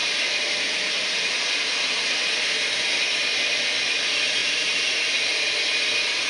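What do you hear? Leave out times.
Carpet-cleaning brush machine running as it is worked across carpet: a constant motor hiss with no change in level.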